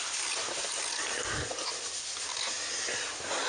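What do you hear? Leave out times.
Handling noise from a camera rubbing and bumping against clothing: rustling with scattered clicks and knocks.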